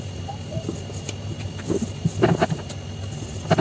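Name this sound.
rolling pin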